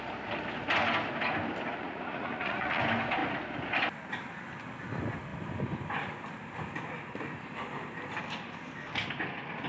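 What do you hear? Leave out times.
L&T-Komatsu tracked excavator running while its bucket breaks away brick and concrete masonry.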